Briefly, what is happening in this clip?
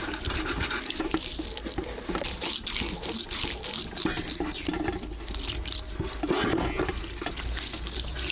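Hands rubbing salt over a wet, scored whole fish in a metal tray: wet rubbing and slapping, with many small knocks and scrapes against the tray.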